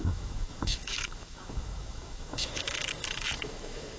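Pages of a hardback book being handled and turned: soft paper rustles and small clicks, with one sharp click about a second in and a longer rustle around three seconds in.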